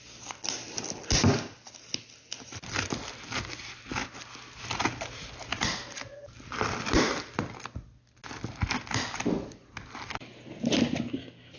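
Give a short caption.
Scissors cutting through bubble wrap and slitting packing tape on a cardboard box, with plastic crinkling and tearing in irregular crackles and rustles as the parcel is opened.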